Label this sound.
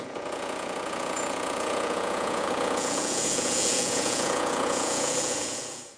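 power tool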